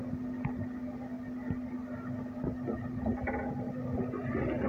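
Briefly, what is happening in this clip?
A wooden spoon stirring thick daal in a metal pot.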